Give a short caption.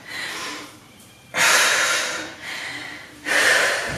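A woman's heavy, hard breathing during a dumbbell burpee interval.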